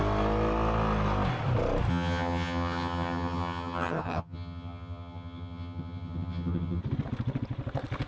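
Honda Rubicon ATV engine through an aftermarket RJWC exhaust, held at high revs with a deep tone, then dropping suddenly to a steady, pulsing idle, about a second in. A short sharp sound with a quick rise and fall in pitch cuts in about three and a half seconds in, and after it the idle goes on more quietly.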